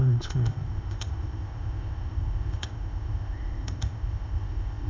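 Computer mouse clicking: five or so sharp clicks, mostly in quick pairs, spread across a few seconds over a low steady hum.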